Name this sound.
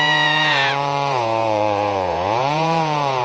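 engine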